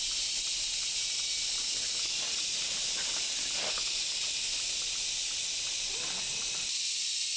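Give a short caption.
A loud, steady, high-pitched chorus of forest insects, with faint footsteps crunching on leaf litter and undergrowth underneath.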